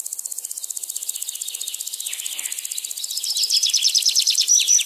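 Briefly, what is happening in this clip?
Songbird calling in bursts.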